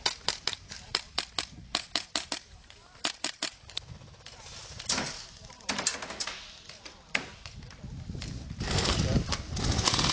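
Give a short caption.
Airsoft rifles firing.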